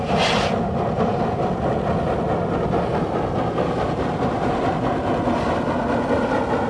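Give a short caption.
A 2-8-0 steam locomotive working a train away.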